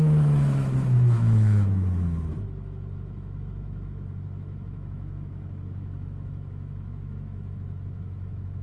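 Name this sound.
race car engine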